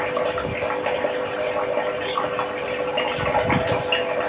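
Steady outdoor background at a lake's edge: a constant hum under many small scattered chirps and ticks.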